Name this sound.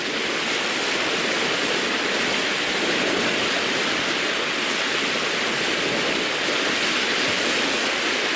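ocean waves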